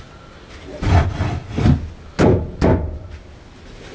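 Four irregular wooden knocks on a timber bed frame, the last two the sharpest and loudest, about half a second apart, near the middle of the stretch.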